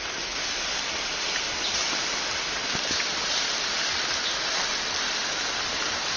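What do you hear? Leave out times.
Honey-glazed duck sizzling on a wire grill over charcoal as glaze is brushed on with a green stalk.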